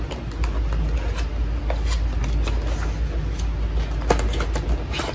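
Clear plastic accordion file of sticker packets being handled: its plastic pockets are flipped through and rustled, with many light clicks and taps and one sharper click about three and a half seconds in.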